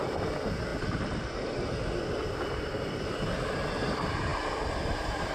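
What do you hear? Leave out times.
Wind noise on an action camera's microphone over the rumble and rattle of a fatbike riding a gravel and dirt forest trail.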